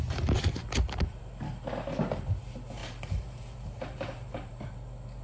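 Handling noise from a phone being picked up and repositioned: a cluster of loud knocks and bumps about half a second to a second in, then softer scrapes and taps. A steady low hum runs underneath.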